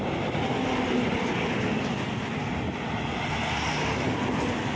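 Diesel engine of a Tata Signa BS6 heavy truck running steadily as the truck drives up and passes close by, a continuous drone with tyre noise.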